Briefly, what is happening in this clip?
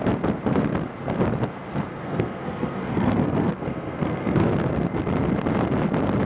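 Motorcycle running at highway cruising speed, its steady engine drone half buried under heavy wind buffeting on the microphone.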